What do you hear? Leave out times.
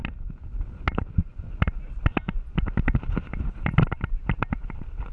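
Irregular knocks and clicks from a GoPro strapped to a running dog, the camera mount jolting with its strides, over a low rumble of movement and wind on the microphone.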